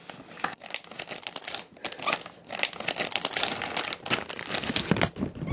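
Thin clear plastic bag crinkling and rustling as a camera is slid out of it and unwrapped by hand, in a run of irregular crackles that is busiest in the middle.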